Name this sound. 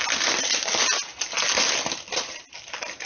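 plastic bag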